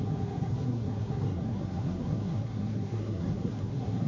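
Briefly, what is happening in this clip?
Steady cabin drone inside an Embraer E190 climbing after takeoff: its General Electric CF34-10E turbofan engines and the airflow over the fuselage make a low, even hum, with a steady tone and fainter higher whine tones above it.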